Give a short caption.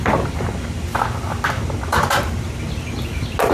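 Metal pool wall panel being handled and pulled away from the old wall, with a few sharp clanks and knocks.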